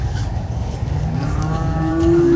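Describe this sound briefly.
Beef cattle mooing.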